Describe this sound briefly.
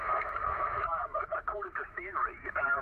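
A man talking over long-distance HF single-sideband radio, heard from the Yaesu FT-857D transceiver's speaker: a thin, narrow-band voice with the multipath echo of the path on his signal.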